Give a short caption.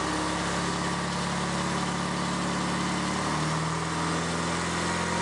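Motocross motorcycle engine running under load with its rear wheel spinning on a homemade load stand, held at high throttle for carburettor mixture tuning.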